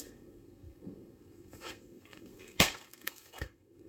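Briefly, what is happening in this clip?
Plastic cling wrap crinkling and rustling as it is handled, in a string of short, irregular crackles.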